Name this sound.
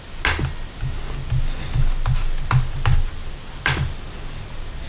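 computer mouse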